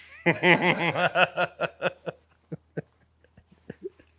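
A person laughing: a quick run of ha-ha bursts that fades out over about two seconds, followed by a few soft clicks.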